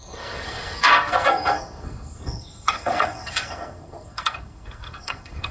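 Scattered metallic clicks and short scrapes of a spanner tightening a self-locking nut and washer onto a bolt through the wooden frame, with a rustle of handling about half a second in.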